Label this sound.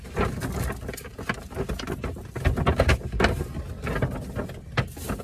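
paper bag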